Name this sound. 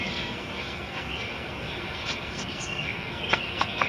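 birds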